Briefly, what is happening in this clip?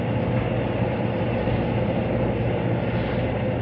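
Steady mechanical hum with a constant low drone, unchanging throughout.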